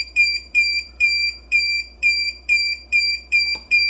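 Continuity-tester beeper of an LM317 power-supply kit sounding a high-pitched beep that repeats about twice a second. The beeping is annoying, and it signals continuity between the probes.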